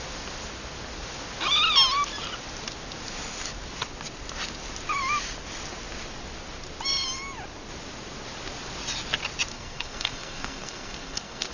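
Three-week-old Siamese kittens mewing: three short, high-pitched mews spread over several seconds, with faint rustling and small clicks between them.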